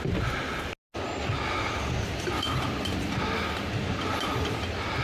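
Light metallic clinks and taps from a stainless-steel tumbler and its cap being handled, the sharpest clink coming about two and a half seconds in, over a steady background hiss. The sound drops out briefly twice.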